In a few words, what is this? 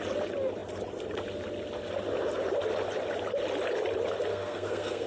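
waves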